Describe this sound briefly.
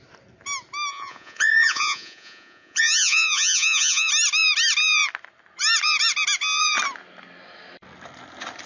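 Soft clicks and taps of plastic toy crocodiles being set down and moved on asphalt.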